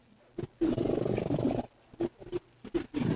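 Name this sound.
cat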